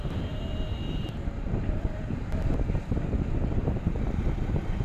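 Road traffic noise and low wind rumble while riding on a highway, with a faint high steady tone during the first second or so.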